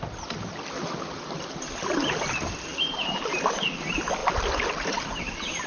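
River water running over a shallow gravel riffle, with short whistled bird calls scattered through it.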